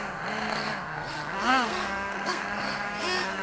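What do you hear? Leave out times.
Radio-controlled model cars' motors revving up and down as they race around a track, several pitches rising and falling over one another without a break.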